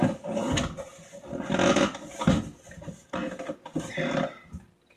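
Cardboard shipping box being handled and its flaps pulled open: a sharp knock at the start, then scraping and rustling of cardboard with a few more knocks, dying away near the end.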